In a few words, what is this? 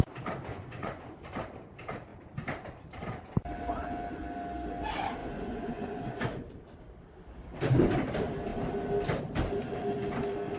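band sawmill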